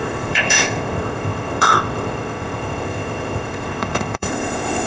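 Metal spoon clinking against a pot while stirring a simmering sauce: a quick double knock about half a second in and a single knock near the two-second mark, with a fainter tap later.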